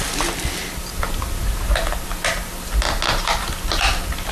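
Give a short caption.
Hands handling cardboard card boxes and foil-wrapped trading-card packs: irregular light taps, clicks and rustles of packaging.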